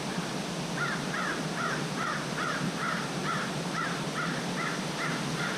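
Wild turkey yelping: a steady run of about a dozen yelps, roughly two and a half a second, starting about half a second in and fading toward the end.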